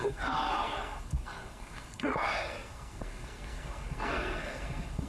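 A man breathing hard in distress, three loud gasping breaths about two seconds apart, the middle one the loudest.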